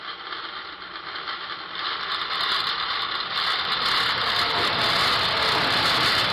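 Taiwan Railways passenger train passing close by, its running noise swelling quickly as it approaches and staying loud as the cars go past.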